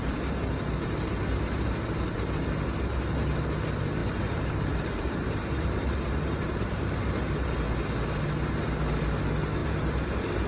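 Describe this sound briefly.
Steady drone of a B-17 bomber's four Wright R-1820 Cyclone radial engines in flight, heard from inside the fuselage, with a hiss of rushing air over the low engine note.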